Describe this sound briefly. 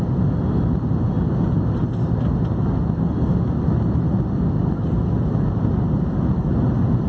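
Jet airliner cabin noise in flight: a steady, even low roar of engines and rushing air, heard from inside the cabin.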